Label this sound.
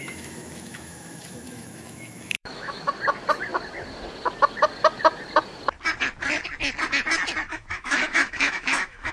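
ducks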